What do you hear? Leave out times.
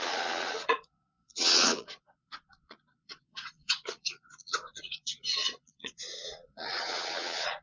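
Noodles being slurped up from a bowl of spicy Korean noodle soup: about five long, loud slurps.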